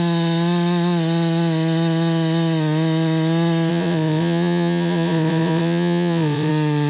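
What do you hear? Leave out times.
Husqvarna 359 two-stroke chainsaw with a 20-inch bar and 3/8 full-chisel chain cutting through a large log at full throttle.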